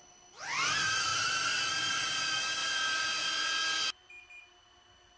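DJI Avata 1 FPV drone's motors and stock propellers spinning up and holding a hover at close range. The whine rises in pitch and then holds steady as a loud, high, multi-toned drone, and it cuts off suddenly about four seconds in.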